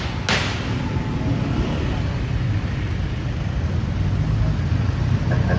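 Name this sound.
firecracker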